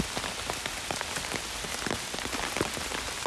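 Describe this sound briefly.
Heavy rain falling on an umbrella: a steady hiss with many irregular sharp taps of drops striking the canopy.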